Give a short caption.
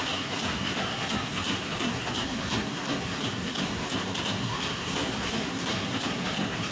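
Flat/satchel paper bag making machine running.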